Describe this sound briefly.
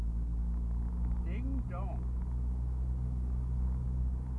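Turbocharged Mazda MX-5's four-cylinder engine and road rumble heard inside the cabin while driving.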